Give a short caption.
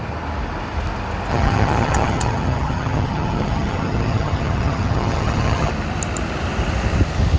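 Heavy road vehicle, truck-like, growing steadily louder as it comes near and staying loud.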